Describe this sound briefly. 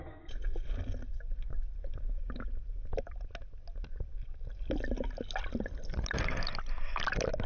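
Water gurgling and sloshing, heard through an underwater camera housing while diving, over a steady low rumble.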